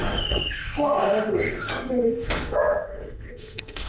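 Indistinct voices of people talking in a small room, with a few high, falling whine-like sounds in the first second.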